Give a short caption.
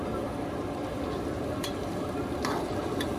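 A large wok of braised flatbread being stir-fried: steady sizzling with the spatula scraping through the food, and several sharp, irregular clacks of the spatula against the wok.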